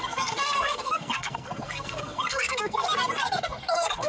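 Several people laughing and calling out at once, their voices overlapping without a break.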